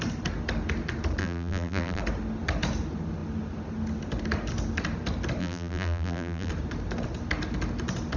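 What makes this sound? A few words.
keyboard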